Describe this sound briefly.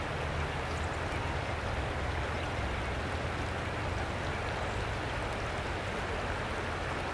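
Shallow creek water running steadily over rocks.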